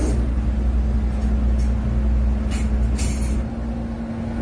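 Steady low rumble with a constant hum over it, broken by a few short rustling noises. The deep rumble eases off near the end.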